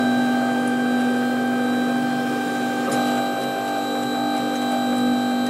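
Ultimaker Original Plus 3D printer running, its stepper motors humming steadily as the print head travels across the glass bed, with a faint click about two and a half seconds in.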